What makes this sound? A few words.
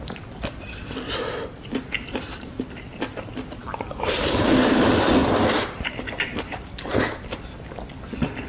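noodle slurping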